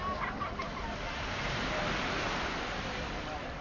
Málaga, España - Antonio el espetero
Espetero is a man how stacks the sardines in a very particular way to grill the fish vertically over olive logs embers